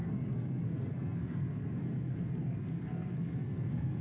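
Steady cabin noise inside a Boeing 787-8 airliner in flight: a constant low drone of the jet engines and rushing air, with no change in level.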